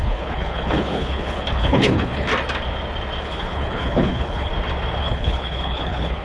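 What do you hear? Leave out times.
Diesel engine of a 1984 Peterbilt 362 cabover running steadily as the tractor backs slowly under a detached-gooseneck lowboy trailer, with a thin steady high whine over the rumble.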